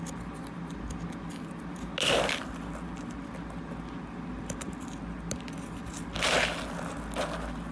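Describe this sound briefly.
Para moth crystals being crushed and rubbed between fingertips in a bowl: a run of small crackles and gritty scrapes.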